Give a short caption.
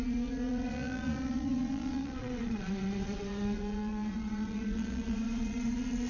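Honda H22A 2.2-litre four-cylinder engine of a track-driven Accord, running hard at high revs with its pitch climbing slowly under load.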